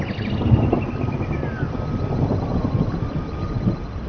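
Steady rush of a waterfall, a dense low wash of falling water, with a faint bird trill and whistles near the start.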